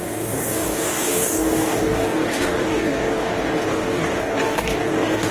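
A steady mechanical hum holding a couple of low tones under an even outdoor hiss, with a few faint clicks near the end.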